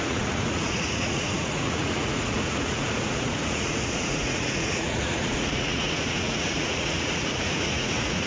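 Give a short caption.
Steady rushing of river water running over the rapids below, an even hiss with no break.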